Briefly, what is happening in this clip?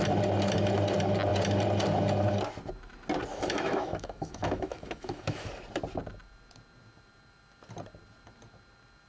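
Electric sewing machine stitching in two short runs.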